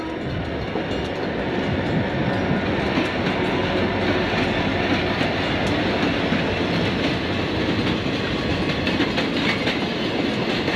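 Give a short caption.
Conrail diesel locomotive's air horn sounding.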